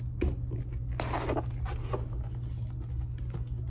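Paper cash and budgeting envelopes being handled on a desk: a sharp tap about half a second in, a short rustle about a second later, and a faint click near the end, over a steady low hum.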